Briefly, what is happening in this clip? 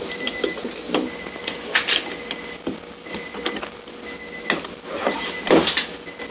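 Sharp plastic clicks and taps from a small hand tool working on a car's interior door trim panel.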